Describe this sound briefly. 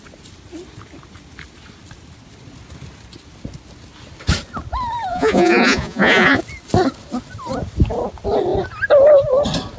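Shetland sheepdog puppies vocalizing as they wrestle in play.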